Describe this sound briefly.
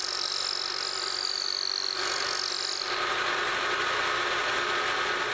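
Milling machine spindle running steadily while an end mill cuts a pocket in a metal part, a constant whine from the machine with high, shifting squeals from the cut that come and go several times.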